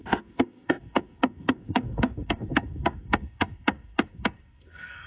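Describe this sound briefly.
Rapid hammering on coins and a screwdriver wedged into the seam between an old B60 transducer and the hull, driving them in to break its 5200 sealant bond. A few single knocks, a short quick run.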